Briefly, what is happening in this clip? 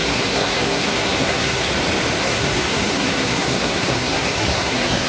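Fast-flowing river rushing through whitewater rapids: a steady, even roar of water with no breaks.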